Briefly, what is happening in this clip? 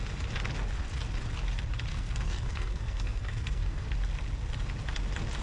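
Bicycle riding on a snowy road, picked up by a handlebar-mounted action camera: a loud, steady wind rumble on the microphone, with continuous crackling from studded winter tyres rolling over snow and ice.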